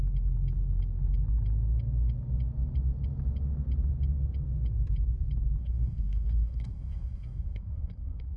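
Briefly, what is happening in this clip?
Car driving through town, heard from inside the cabin.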